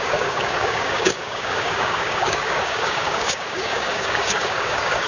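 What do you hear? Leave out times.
Steady rush of a mountain stream.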